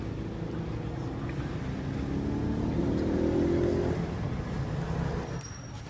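A motor vehicle passing by: a low engine drone whose pitch rises as it grows louder, peaking about three and a half seconds in, then fading away.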